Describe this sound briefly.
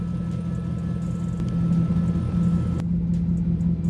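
Supercharged LT4 V8 idling steadily at about 1,000 rpm, heard through its 3-inch stainless exhaust and Kooks mufflers.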